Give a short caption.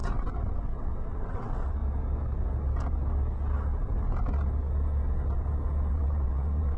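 Steady low rumble of a car driving on a wet highway, heard from inside the cabin, with a few short knocks.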